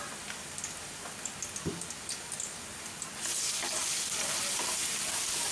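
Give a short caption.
Minced garlic frying in hot oil in an aluminium wok, stirred so that a utensil clicks against the pan.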